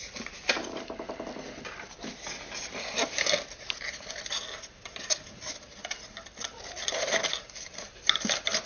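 Foam model-plane parts and paper sheets being handled and packed into a cardboard box: irregular rustling and scraping with many light knocks.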